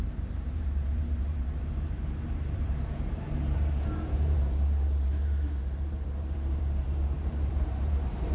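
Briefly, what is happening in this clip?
Philippine National Railways diesel train running close by: a loud, steady deep engine rumble.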